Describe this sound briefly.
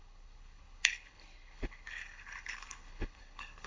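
Raw eggs being cracked on the rim of a ceramic bowl.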